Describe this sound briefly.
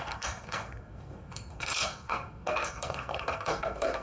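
Irregular clicks and taps of small plastic parts of a toy RC tractor being handled and fitted together.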